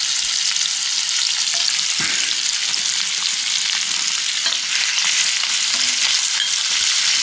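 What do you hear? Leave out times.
Sliced potatoes and carrots sizzling in a cast iron skillet over a twig stove: a steady frying hiss, with a few light knocks in the pan.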